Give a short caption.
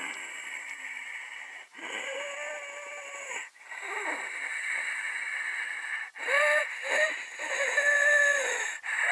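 A woman's laboured, wheezing breathing on supplemental oxygen: breath after breath, many with a wavering whistle, the breathing of damaged lungs.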